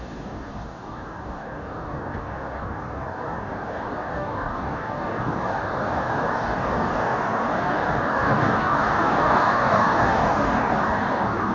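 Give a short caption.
Road traffic noise.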